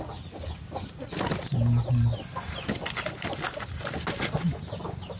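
Young chickens sparring on straw: scattered scuffling and brief wing flaps, with a short low call about one and a half seconds in.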